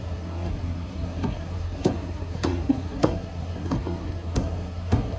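Sharp ticks at an even pace, about three every two seconds, over a steady low hum.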